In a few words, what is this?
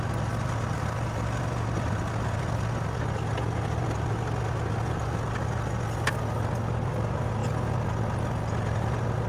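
engine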